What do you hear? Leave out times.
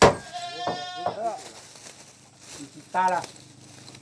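Hammer driving nails through corrugated roofing sheets onto wooden rafters.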